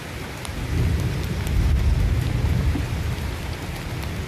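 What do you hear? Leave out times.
Campfire of driftwood crackling, with frequent sharp pops over a steady hiss.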